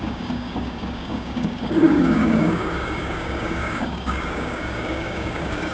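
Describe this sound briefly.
Metal lathe motor starting up and running steadily with the chuck spinning.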